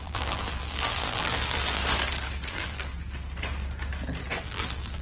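Wrapping being torn open and handled as a wrapped gift is unpacked: a continuous crinkling rustle made of many small crackles.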